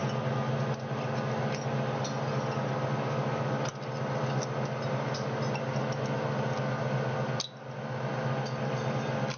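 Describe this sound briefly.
Large Berry metal lathe running and turning the crankcase of an Alvis radial aero engine, its drive giving a steady mechanical hum.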